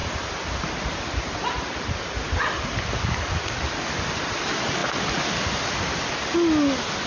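Steady rushing of a waterfall, with low buffeting on the microphone and a single sharp click about three and a half seconds in.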